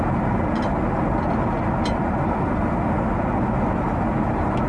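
Steady cabin noise of an Airbus A380 in flight: a constant low rushing hum of airflow and engines, with a few faint light clicks.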